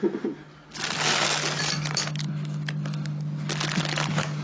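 Thin plastic bag crinkling and rustling as a bread roll is pulled out of it, in two spells, the first about a second in and the second near the end, with a low steady hum underneath.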